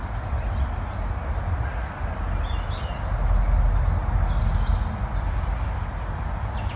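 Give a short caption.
Garden ambience.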